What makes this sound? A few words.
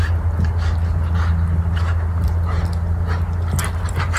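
dog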